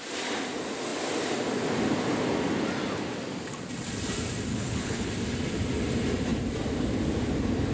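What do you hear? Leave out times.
Ocean surf breaking and washing up a sandy beach, the rush of water swelling and falling with each wave.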